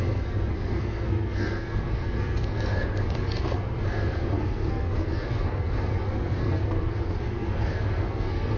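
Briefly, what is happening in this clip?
Steady wind rumble and road noise from a road bike climbing at an even pedalling pace, picked up by a GoPro on the bike, with a few faint clicks.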